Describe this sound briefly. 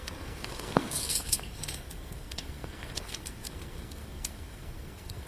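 Metal clinks and rattles of a wire grilling basket being handled.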